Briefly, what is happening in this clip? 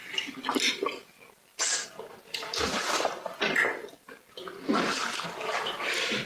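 Eating by hand: wet chewing, lip smacks and fingers squishing fufu in peanut-palmnut soup. The sounds come as irregular soft clicks, with a few longer wet, hissy stretches.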